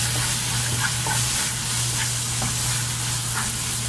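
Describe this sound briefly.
Onions, tomatoes and green chillies sizzling steadily in oil in a nonstick pan as a wooden spatula stirs them, with light scrapes of the spatula against the pan. The masala is being sautéed with freshly added turmeric, chilli and coriander powder.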